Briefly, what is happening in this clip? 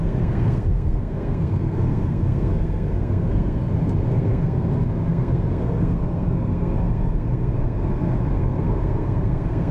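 Car engine and tyre noise heard from inside the cabin while driving on a paved road: a steady low hum with road rumble.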